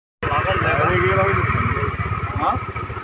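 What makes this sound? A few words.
vehicle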